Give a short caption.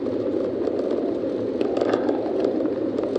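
Steady road and engine noise inside a moving vehicle's cabin, recorded by a windscreen-mounted dashcam.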